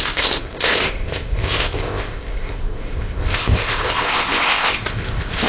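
Foil wrappers of Panini Prizm retail trading-card packs crinkling as they are handled and opened by hand. The crinkling comes in irregular bursts, with a quieter pause about halfway through.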